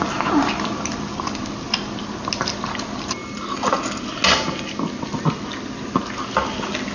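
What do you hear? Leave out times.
Maltese dogs eating dry kibble from clear bowls in a raised feeder: scattered crunching and small clinks of kibble and muzzles against the bowls.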